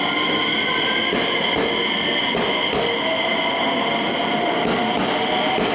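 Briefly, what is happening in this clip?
JR West 227 series electric train pulling out of the platform. Its motors whine in a tone that rises in pitch as it speeds up, over a steady high-pitched squeal and occasional clacks from the wheels.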